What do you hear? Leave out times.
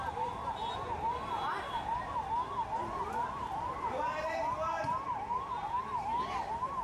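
An emergency vehicle's siren in a fast yelp.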